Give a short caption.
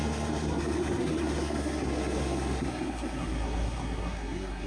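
Crawler bulldozer's diesel engine running with a steady low rumble as the machine tracks down a dirt ramp.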